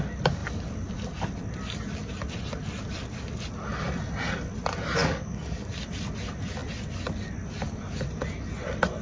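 Silicone spatula spreading and pressing a thick raw oat mixture into a metal baking pan: soft scraping and rubbing, with scattered light clicks as it catches the pan.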